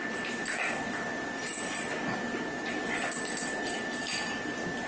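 Two cats eating from their bowls: about five short crunching or clinking sounds at irregular intervals, the loudest near the end, over a faint steady high-pitched electrical whine.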